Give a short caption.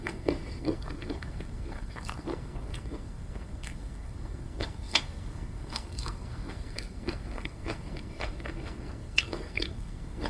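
Close-miked mouth sounds of someone eating a leafy ssam wrap of bossam (boiled pork): wet chewing with many short crisp crunches and clicks.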